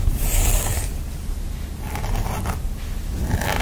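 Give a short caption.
Fingers sweeping, lifting and parting long hair: a run of rustling swishes, several of them louder and hissier than the rest.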